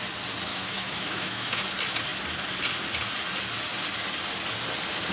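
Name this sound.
frying oil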